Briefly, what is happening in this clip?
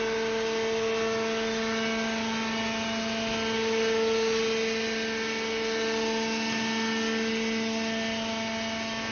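Hydraulic cardboard baler's power unit running, a steady motor-and-pump hum with a constant pitch.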